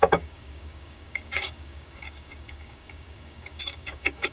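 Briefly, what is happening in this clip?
Handling clicks and taps from an aluminium dividing plate and its fittings.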